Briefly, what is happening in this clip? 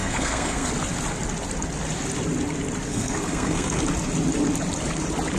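Seawater lapping and sloshing against a quay and a half-submerged metal stairway.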